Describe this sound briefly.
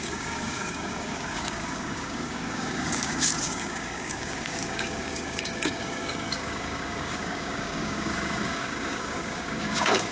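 Outboard-powered fishing boat running steadily at slow trolling speed, a low even hum.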